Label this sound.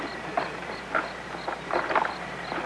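crickets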